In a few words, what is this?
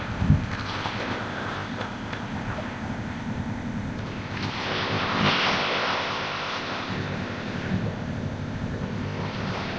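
rushing noise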